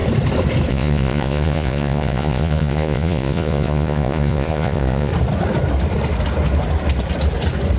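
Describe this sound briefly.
Automatic car wash machinery running, heard from inside the car's closed cabin.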